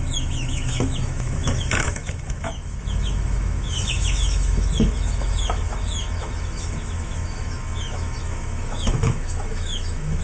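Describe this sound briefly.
Many chicks peeping at once: a dense, continuous run of short, high, falling peeps. Under them is a low steady hum, with a few knocks.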